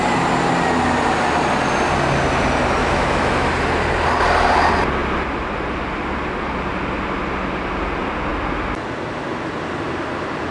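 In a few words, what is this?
diesel railcar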